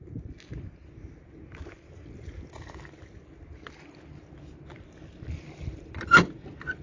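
Low rumble of wind buffeting the microphone, with light handling clicks and one sharp click about six seconds in.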